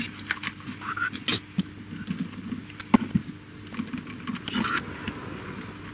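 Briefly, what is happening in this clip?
Irregular small plastic clicks, taps and rattles as a CB radio hand microphone's housing is handled and pressed back together, over a faint steady hum.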